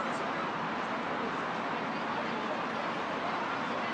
Recording of buses passing on their route, some teenagers shouting in the area, the chatter from pedestrians, and a loud motorcycle riding by.